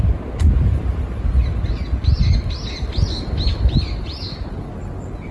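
A bird singing a run of about seven short, arched whistled notes, two or three a second, starting about one and a half seconds in. Low rumbling and a few soft bumps lie underneath.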